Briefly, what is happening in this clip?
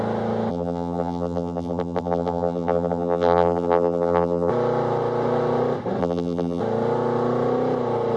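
Mega truck's engine held at high revs as it churns through a deep mud pit: a loud, continuous drone whose pitch wavers slowly.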